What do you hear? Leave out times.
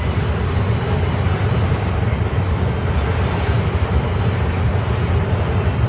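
Double-stack intermodal freight cars of a CSX train rolling past, their wheels giving a steady, low rumble on the rails.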